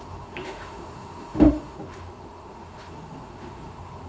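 A single sharp knock about one and a half seconds in, with a brief ring after it, over a steady low background hiss; a few faint clicks come before and after it.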